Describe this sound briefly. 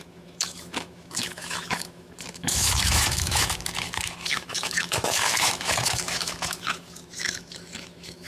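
Blended Wawa ice being bitten and chewed close to the microphone: dense runs of crisp crunches.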